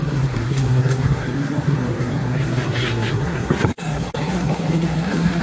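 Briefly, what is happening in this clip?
Steady low kitchen hum.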